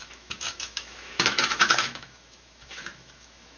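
Tape runner being drawn across paper hearts: a run of light clicks, then a short scratchy rasp about a second in, with faint paper handling after.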